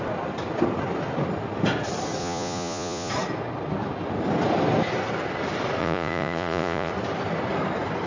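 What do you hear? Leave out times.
Car body-shop production line with industrial welding and handling robots running.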